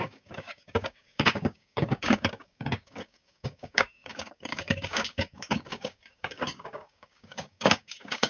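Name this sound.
kitchen utensils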